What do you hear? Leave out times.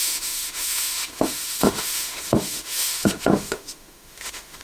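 Cloth rubbed rapidly back and forth along a sanded wooden hammer handle, a dense swishing with scattered sharp taps.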